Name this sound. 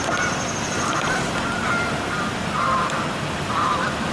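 bird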